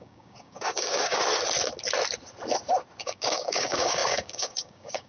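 Hands rummaging in a small shiny cosmetic bag, its material and the product packaging crinkling and rustling in irregular bursts from about a second in.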